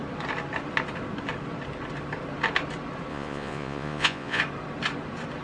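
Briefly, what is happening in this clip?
Scattered metal clinks, taps and clatter of hand tools and steel brake parts as a brake shoe and its pivot bolt are fitted back onto a garden tractor's brake backing plate, with an adjustable wrench picked up and set on the nut. A steady low hum runs underneath.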